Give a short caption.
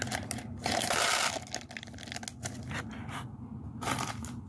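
Plastic candy packet crinkling and small candy-coated pieces clicking into a plastic cup.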